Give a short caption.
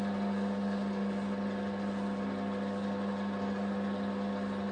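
Commercial bakery dough mixer running with a loud, steady hum as its hook kneads a large batch of dough.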